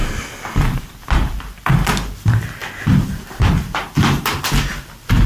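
Footsteps walking at a steady pace, about two steps a second, each a soft thud.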